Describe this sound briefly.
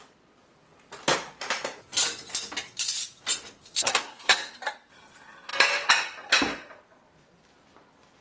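Ceramic plates and cutlery clinking and clattering in a quick run of sharp knocks as a dishwasher is unloaded and plates are stacked into a cupboard.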